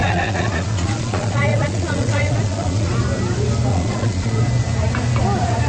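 Busy restaurant chatter from many voices over a steady low hum. A few metal clinks of a hibachi chef's spatula on the steel griddle come near the start, about one and a half seconds in, and about five seconds in.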